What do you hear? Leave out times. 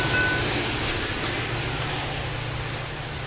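Train rumbling as it moves away.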